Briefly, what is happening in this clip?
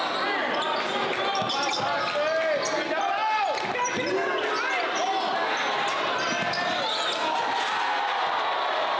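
Live basketball game sound in a gym: a basketball bouncing on the hardwood court, with short impacts scattered throughout, under many overlapping voices of players and spectators.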